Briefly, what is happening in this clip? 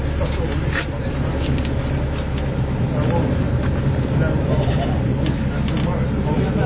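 Alexander Dennis Enviro400 MMC bus heard from inside while driving.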